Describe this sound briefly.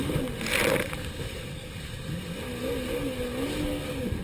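Jet ski engine running at speed, its pitch rising and falling again and again as it crosses the waves. Several sharp slaps and splashes come as the hull hits the wave crests.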